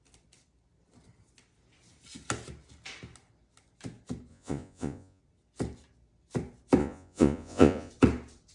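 About a dozen sharp wooden knocks, irregularly spaced and louder near the end, as a sign panel is tapped down into the groove of a wooden frame rail.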